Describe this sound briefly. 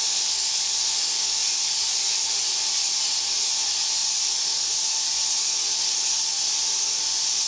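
Sandpaper held against both faces of a brake rotor spinning on a BL505 brake lathe: a steady, loud abrasive hiss over a steady tone from the running lathe. It is the non-directional sanding pass that smooths out fine machining grooves rather than removing material.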